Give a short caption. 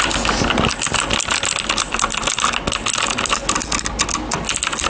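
Typing on a Zebronics Max Pro mechanical keyboard with Outemu blue clicky switches.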